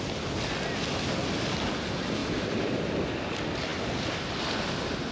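Surf washing onto the beach with wind buffeting the microphone: a steady rushing noise. A few faint clicks come in the second half.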